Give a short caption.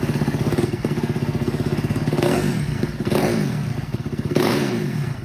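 Suzuki RM-Z250 four-stroke single-cylinder dirt bike engine running at a steady idle.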